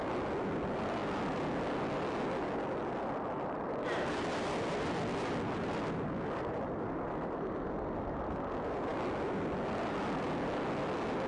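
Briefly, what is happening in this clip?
Jet noise from an F-22 Raptor's twin Pratt & Whitney F119 afterburning turbofans during a low, fast pass.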